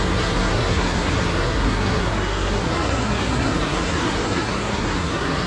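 Steady rushing of wind and ocean surf below a sea cliff, with a low wind rumble on the microphone that eases about three and a half seconds in.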